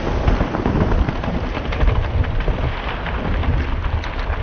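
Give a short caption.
Mountain bike riding fast down a dirt trail: wind buffeting the camera microphone with a heavy low rumble over the crunch of tyres on dirt and gravel, with scattered clicks and rattles from the bike.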